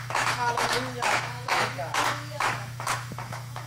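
Scattered hand clapping from a small congregation, a couple of claps a second, dying away after about three seconds, over a steady low electrical hum and faint voices in the room.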